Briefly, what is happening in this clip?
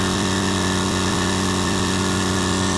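BAW 2HP 30-litre oil-free air compressor running with a steady, even hum.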